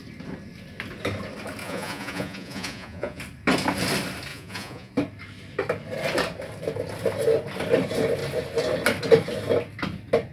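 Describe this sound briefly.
Popcorn popping in the machine's kettle.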